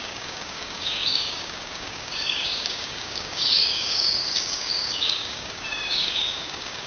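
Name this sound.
animal calls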